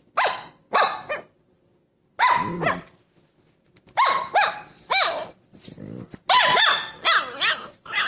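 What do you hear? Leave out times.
A puppy barking at another dog in play, short high-pitched yaps in clusters of two or three with pauses between, and a low growl now and then.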